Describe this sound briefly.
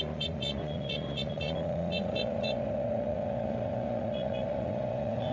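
Motorcycle engines running in a large group.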